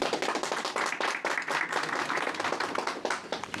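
Audience applauding: many hands clapping in a dense, irregular stream.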